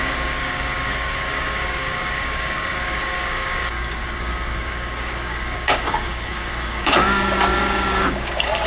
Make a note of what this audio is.
Various mechanical clicks and whirrs from playing, rewinding VHS video tape player (2005). MiniDisc recorder with Sony ECM-DS70P.